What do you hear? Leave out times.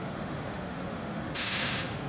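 A standing WAP-7 electric locomotive hums steadily.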